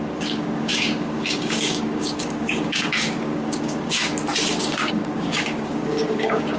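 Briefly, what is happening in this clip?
Dried clay trimming scraps clicking and rattling in a plastic pottery-wheel splash pan as it is gripped and lifted: scattered short, light clicks.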